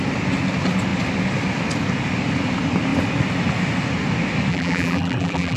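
Train passing at speed on the nearby line: a steady, unbroken rumble.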